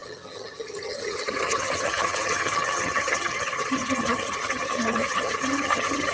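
Mutton frying in masala in an open aluminium pressure-cooker pot, a steady sizzle that comes up louder about one and a half seconds in. This is the bhuna stage, browning the meat before water is added for gravy.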